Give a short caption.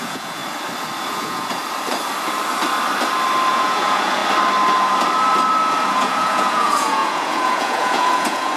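Diesel multiple unit passing close by.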